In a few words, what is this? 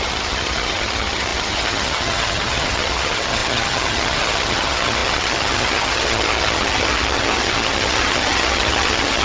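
stream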